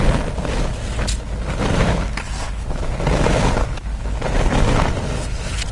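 Hands squeezing and crumbling a cornstarch and baking-soda powder mix, giving dry squeaky crunching in repeated swells roughly once a second, with small crackles as the packed clumps break apart.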